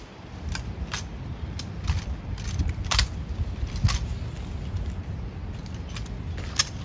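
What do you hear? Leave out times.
Honor guard drill: a string of sharp, irregularly spaced clicks and knocks of rifles and boots, over a low steady rumble.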